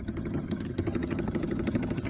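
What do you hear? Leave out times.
Trail bike engines running through a Norifumi Rocket 4 competition stainless exhaust. The first bike runs at a steady idle.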